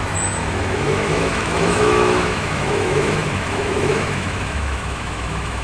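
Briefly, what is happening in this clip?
Industrial overlock sewing machine's motor humming steadily while it idles.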